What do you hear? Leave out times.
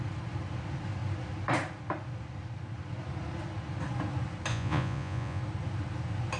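Kitchen clatter: about ten separate knocks and clinks of dishes and cupboard doors.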